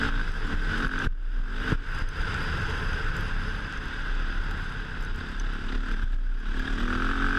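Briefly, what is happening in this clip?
KTM dirt bike engine running under way, its pitch climbing again and again as the throttle is opened, with short breaks where the throttle is shut. Wind rushes steadily over the microphone.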